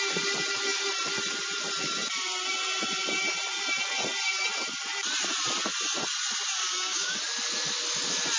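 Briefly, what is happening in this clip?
Large wood lathe spinning a workpiece while a turning tool cuts it, giving a steady, high, wavering whine over a hiss of cutting.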